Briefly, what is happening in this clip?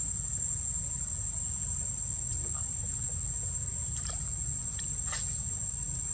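Insects droning steadily on one high pitch, over a low steady rumble.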